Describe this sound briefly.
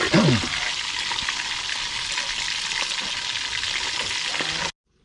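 Whole tilapia frying in hot oil in a shallow metal pan.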